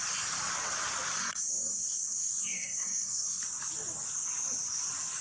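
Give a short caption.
Steady high-pitched chirring drone of insects.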